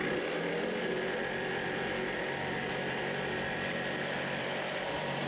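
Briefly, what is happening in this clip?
Corded jigsaw cutting through a sheet of plywood, its blade running steadily.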